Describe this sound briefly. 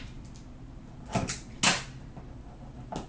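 Hands opening a sealed hockey card box.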